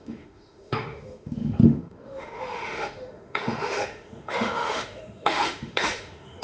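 Kitchen knife blade scraping repeatedly across a wooden cutting board, pushing chopped hard-boiled egg off into a bowl: a series of rasping strokes about once a second, with a louder knock about one and a half seconds in.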